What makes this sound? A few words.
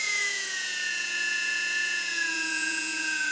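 rotary tool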